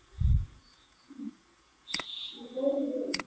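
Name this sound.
computer mouse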